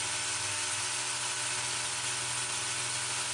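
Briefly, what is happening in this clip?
Corded power saws, a Sawzall reciprocating saw and a flush-cut saw, running free without cutting, with a steady motor whine.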